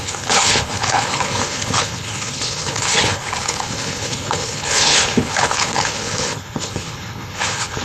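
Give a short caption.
Bare hands crushing and crumbling clumps of dry cement into loose powder.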